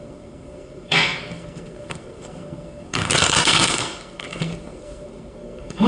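A deck of angel oracle cards being handled and shuffled: a sharp tap about a second in, then a burst of rapid riffling clicks lasting about a second, around three seconds in.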